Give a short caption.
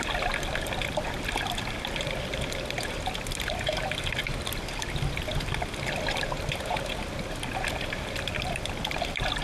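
Underwater sound picked up by a submerged camera over a coral reef: a steady, muffled water hiss dotted with scattered short clicks and crackles.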